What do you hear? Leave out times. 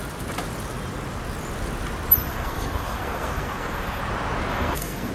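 A BMX bike rolling past on a paved path, with a single sharp knock just after it goes by.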